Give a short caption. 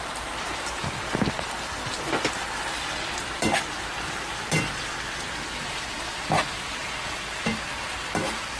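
Sauce sizzling steadily in a frying pan as it reduces around stir-fried chili peppers, with sharp clicks and knocks of the spatula against the pan scattered through.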